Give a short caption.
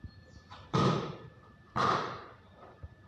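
Karate kata performed barefoot in a gi.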